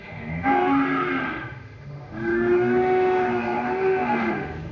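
Young Charolais-cross cattle mooing twice: a short call about half a second in, then a longer one that drops in pitch as it ends.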